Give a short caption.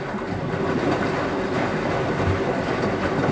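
Beko front-loading washing machine turning its drum during a rinse, wet laundry tumbling and water sloshing.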